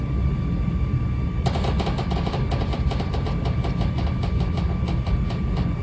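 A quick run of light clicks, about six a second, starts about one and a half seconds in and lasts roughly five seconds, over a steady low hum with a faint high tone.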